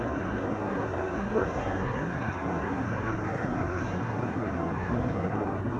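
Motorcycle engines idling together, a steady low hum with no revving.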